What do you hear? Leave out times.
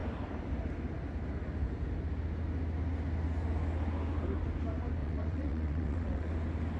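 City street traffic noise with a steady low engine-like hum running throughout.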